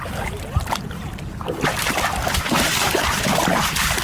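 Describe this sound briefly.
A puppy splashing in shallow water, biting at small waves lapping the shore.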